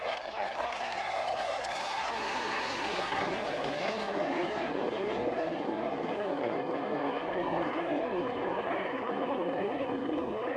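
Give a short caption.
F-4 Phantom fighter jet's twin jet engines in a loud, steady roar as it flies low past.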